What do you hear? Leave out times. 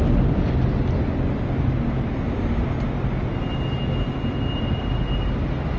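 City street traffic: a steady low rumble of passing vehicles and engines.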